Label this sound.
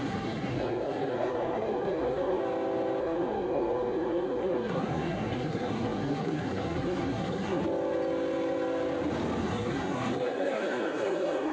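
freight train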